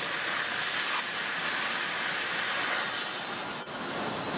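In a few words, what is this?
cutting torch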